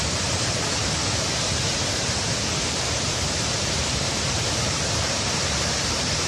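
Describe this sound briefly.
Athirappilly Falls in heavy flow.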